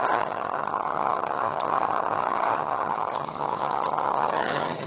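Longboard wheels rolling over asphalt, a steady, loud rolling roar as the board is ridden.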